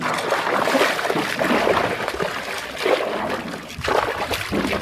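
A large Australian salmon thrashing at the surface beside the boat as it is brought to the landing net: water splashing and sloshing in uneven bursts.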